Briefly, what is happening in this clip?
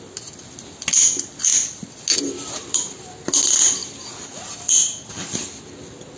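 A small screwdriver scraping and clicking against the metal housing of a pneumatic drill while prying out a metal ring.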